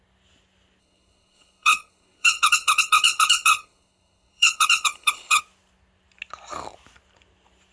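Squeaker inside a plush squirrel toy, squeezed in rapid high-pitched squeaks: one squeak, then a quick run of about eight, then a second run of about five. A faint soft rustle follows near the end.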